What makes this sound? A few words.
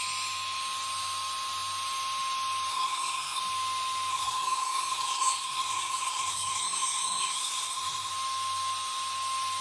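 rotary tool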